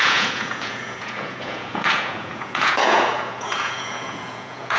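Fireworks going off: a series of sharp bangs, each trailing off over about a second. The first comes right at the start, a weaker one about one and a half seconds in, the loudest about two and a half seconds in, and another near the end.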